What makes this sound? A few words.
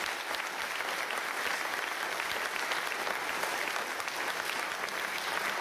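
crowd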